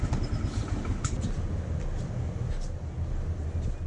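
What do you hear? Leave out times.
Royal Enfield Thunderbird 500's single-cylinder engine idling.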